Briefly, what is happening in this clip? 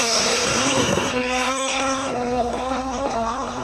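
Radio-controlled deep-V speedboat's freshly modified G300 two-stroke petrol engine running at high revs as a steady, high-pitched whine.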